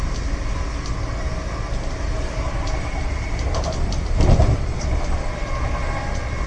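Inside a Class 350 Desiro electric multiple unit running between stations: a steady low rumble of wheels on rail with a faint steady whine above it. About four seconds in there is a louder surge of rumble and clatter.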